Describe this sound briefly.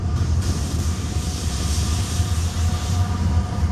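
CSX and Norfolk Southern diesel freight locomotives passing close by, with a deep engine drone that builds as they come alongside.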